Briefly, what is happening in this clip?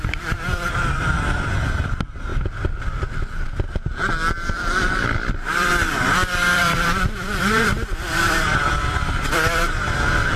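Yamaha YZ125 two-stroke single-cylinder motocross bike being ridden hard, its engine revving up and dropping back over and over through the corners and straights. The revving is broken by frequent short knocks.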